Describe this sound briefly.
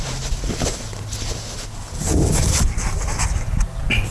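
Cotton camo boonie hat being turned inside out by hand.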